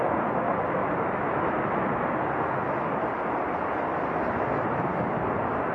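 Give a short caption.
Fighter jet taking off on full afterburner.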